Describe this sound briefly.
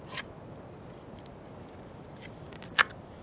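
A few sharp knocks of a steel knife and split sticks against a wooden stump.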